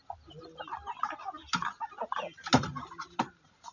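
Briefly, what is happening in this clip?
Chickens clucking in a pen.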